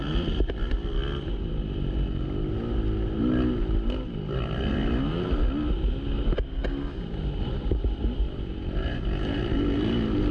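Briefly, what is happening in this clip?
MX1 motocross bikes racing, their engines revving up and falling back again and again, with several overlapping engine notes.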